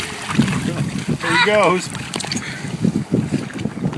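Water splashing and sloshing as a Black Mouth Cur paddles out into a lake and a person wades through the shallows. A short, high vocal cry comes about one and a half seconds in.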